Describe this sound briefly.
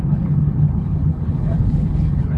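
Steady low road rumble inside a moving car.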